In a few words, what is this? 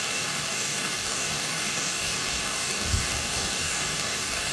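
air tank drain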